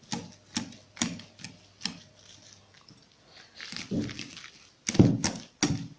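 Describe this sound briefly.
Wire potato masher pressing hot boiled potatoes in a bowl.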